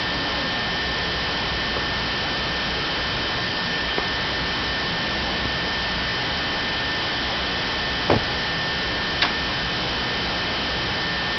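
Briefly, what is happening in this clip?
Steady electrical hum and hiss with two thin high tones, broken only by a few faint clicks. No crowd, commentary or horse sounds stand out.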